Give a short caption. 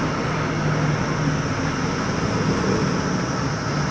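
Steady road noise inside a moving car: the engine's low hum and tyre noise, unbroken.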